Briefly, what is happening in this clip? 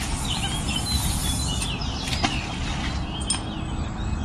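Small birds chirping and singing throughout over a steady low rumble.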